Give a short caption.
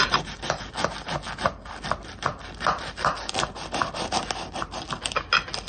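A knife cutting through a crisp baked spiral filo börek makes irregular crackling crunches as the flaky pastry layers break.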